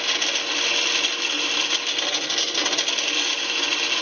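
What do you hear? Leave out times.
Drill press boring into a wooden seat-frame rail: after a few light clicks and a sharp knock.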